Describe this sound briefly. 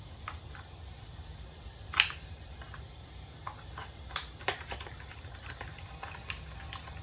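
Scattered light clicks and taps of a screwdriver and hands working screws out of an electric leaf blower's plastic housing to free the motor, over a low steady hum.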